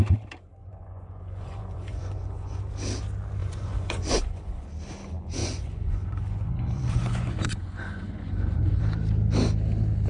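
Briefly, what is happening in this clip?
Off-road vehicle engine running as it drives across soft sand, its pitch rising and falling a few times, with scattered sharp knocks and clatter.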